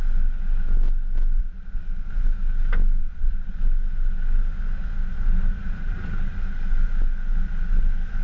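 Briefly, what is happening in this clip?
Pickup truck towing an off-road camper trailer along a rough dirt track.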